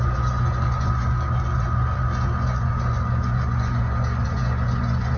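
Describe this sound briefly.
Steady low machine hum with a fainter high-pitched tone above it, unchanging.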